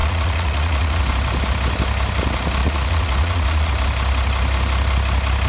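International DT360 inline-six turbo diesel idling steadily, a deep, even rumble.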